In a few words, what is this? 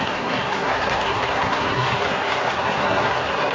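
model train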